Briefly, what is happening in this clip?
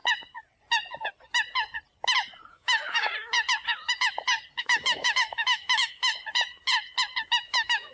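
Eurasian coots calling.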